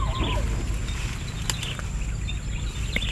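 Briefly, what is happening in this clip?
Footsteps and brushing through forest undergrowth, with dry leaves and twigs crackling now and then underfoot, and a few faint high chirps behind.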